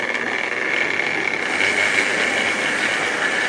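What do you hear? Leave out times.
Model railway train running on its track.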